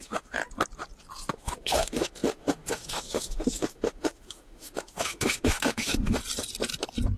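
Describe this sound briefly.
Close-miked crunching of slate pencil pieces being chewed: a dense run of crisp clicks and crackles.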